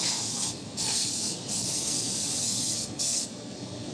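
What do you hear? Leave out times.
Aluminium extrusion die blasting machine running.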